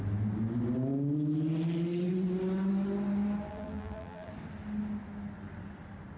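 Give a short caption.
A passing motor vehicle's engine accelerating.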